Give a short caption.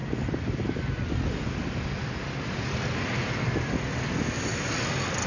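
KAI CC206 diesel-electric locomotive running slowly past at close range: a steady engine drone mixed with the noise of the locomotive rolling on the rails.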